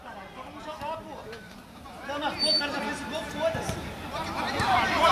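Several voices of players and onlookers talking and calling out on a football pitch, faint at first and getting louder toward the end.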